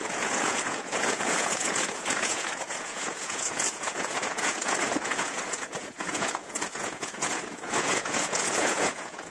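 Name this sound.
plastic wrapping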